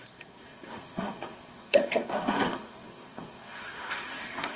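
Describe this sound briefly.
Insulated wire being handled and pulled through a homemade aluminium wire-stripping machine: scattered metallic clicks and knocks with scraping and rustling.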